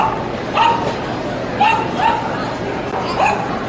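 A small dog barking: five short, high-pitched yaps over about three seconds, two of them close together a little before the middle, over a steady hall murmur.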